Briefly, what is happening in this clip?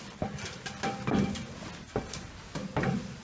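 Boots knocking on the rungs of a rusty metal ladder as people climb it.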